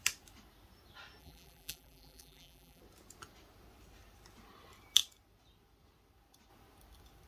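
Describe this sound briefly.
Adhesive vinyl being weeded with a hooked weeding tool and peeled off its backing on a cutting mat. It makes faint, scattered small clicks and crackles, a dozen or so, with near quiet between them.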